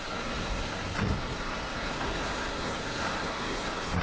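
Steady street traffic noise from cars on a town street, broken by two sharp thumps about three seconds apart.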